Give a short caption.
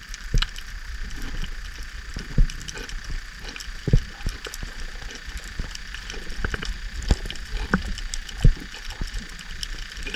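Underwater coral-reef ambience picked up by a diving camera: irregular sharp clicks and crackles, typical of snapping shrimp, over a low rumble and a faint steady hum.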